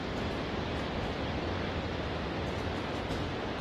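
Steady, even rushing background noise with a low rumble underneath and no distinct events.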